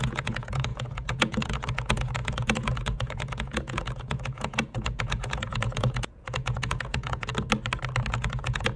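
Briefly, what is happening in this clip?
Typing on a Corsair K60 RGB PRO Low Profile mechanical keyboard with linear Cherry low-profile Speed switches.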